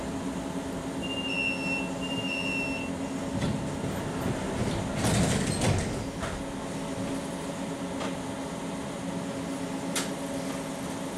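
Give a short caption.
Inside an NGT8B low-floor articulated tram on the move: a steady running hum with the drive's tones, and the wheels clattering and knocking over the track a few times.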